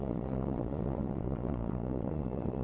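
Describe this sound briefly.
Triumph Tiger motorcycle on the move: steady engine and road noise mixed with rushing wind on the microphone, unbroken throughout, with a faint whine that drifts up and down in pitch.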